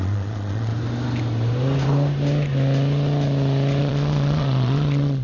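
Suzuki Jimny's engine pulling under throttle. The revs step up about one and a half seconds in and hold steady, then fall away near the end as the throttle is released and quickly rise again, with scattered sharp ticks throughout.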